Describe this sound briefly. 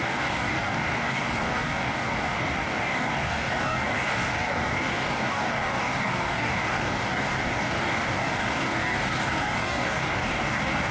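Heavy truck engine running steadily, a continuous low rumble with a faint constant whine above it.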